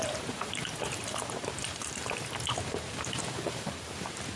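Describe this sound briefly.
Close-miked eating sounds of a man chewing mouthfuls of oily chowmein and egg curry eaten by hand: wet chewing with many irregular sharp clicks and occasional crunches.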